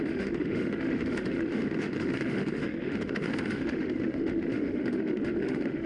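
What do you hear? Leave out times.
Steady wind rush on the microphone mixed with constant light rattling and knocking, as from a mountain bike ridden over rough ground.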